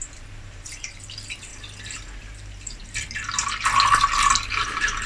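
Water pouring in a thin stream from a saucepan through a silicone pour spout, splashing into water in a larger stainless steel pan, louder from about two and a half seconds in.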